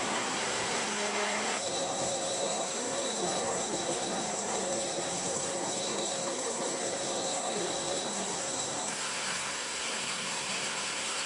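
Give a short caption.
Robotic CNC polishing machines running, their buffing wheels working stainless steel parts: a loud, steady mechanical noise with a steady motor whine.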